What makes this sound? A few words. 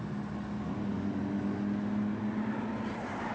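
vehicle engine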